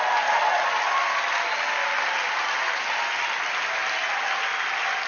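Large audience applauding, a steady dense clapping that eases slightly toward the end.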